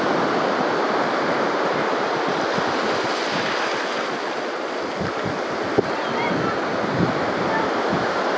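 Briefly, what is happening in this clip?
Small waves washing up on a sandy beach in a steady hiss of surf.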